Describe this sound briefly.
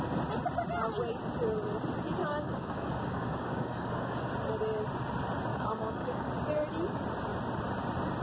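Steady road and engine noise inside a moving motorhome, with faint, indistinct voices talking now and then over it.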